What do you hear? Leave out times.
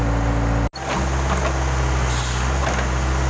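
Case 580 Super K backhoe loader's diesel engine running steadily while the backhoe digs.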